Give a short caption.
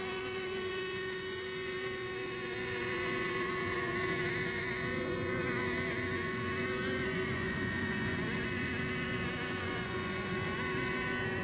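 Several radio-controlled racing boat engines running at speed: a loud, continuous high whine made of overlapping pitches that waver as the boats change speed.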